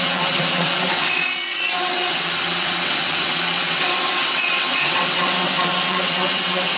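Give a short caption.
CNC milling machine's spindle running and an end mill cutting into a wood block: a steady motor tone under a fast, even chatter from the cut.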